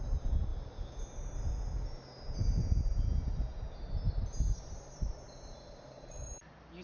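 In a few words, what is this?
chime effect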